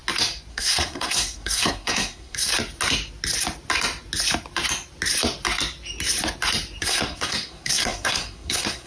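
Paper trading cards flicked one by one from the front of a hand-held deck to the back. Each card gives a short, faint snap, about two or three a second.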